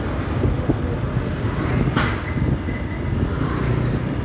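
Motorcycle engine running on the move along a city street, with road and wind noise. A short sharp sound about two seconds in, followed briefly by a faint high tone.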